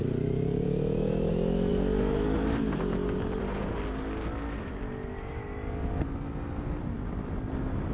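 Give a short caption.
Sportbike engine pulling away and accelerating up through the gears.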